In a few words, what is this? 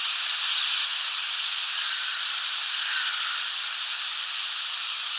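hiss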